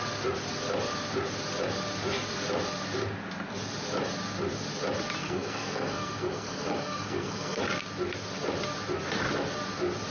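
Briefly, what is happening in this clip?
Epson inkjet printer converted to an A4 flatbed T-shirt printer.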